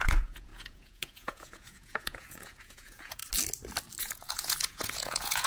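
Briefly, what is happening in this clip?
Plastic wrapping tearing and crinkling in the hands as a surprise egg toy and its sealed cream cup are peeled open, in irregular crackles with scattered clicks.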